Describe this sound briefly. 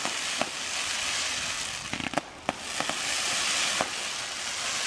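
Fireworks display: a dense, steady crackle of many small pops from gold glittering shells, with scattered sharper bangs.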